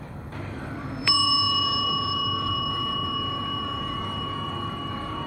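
A small Buddhist altar bowl bell (rin) struck once about a second in, then ringing on with a long, slow fade.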